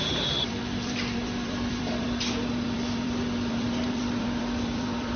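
Steady hum and hiss of café machinery and refrigerated counters. About half a second in, a faint high tone stops and a steady low hum takes over, with one sharp click about two and a half seconds in.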